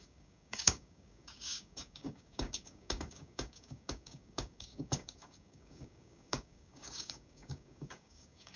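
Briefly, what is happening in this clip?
Stiff printed cards and a sticker being handled, slid and tapped on a wooden tabletop: quiet papery rustles and scrapes with many light taps.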